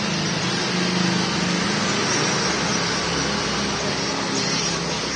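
Steady low hum over a constant hiss of background noise.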